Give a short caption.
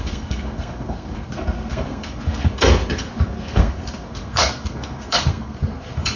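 Whirlpool dishwasher running through its final rinse: a low steady hum with irregular clicks and knocks scattered throughout, and a few longer rattly stretches.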